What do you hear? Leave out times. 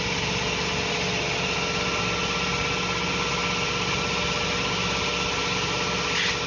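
Faucet test bench running with a steady machine hum and a few fixed tones, broken by sharp hisses.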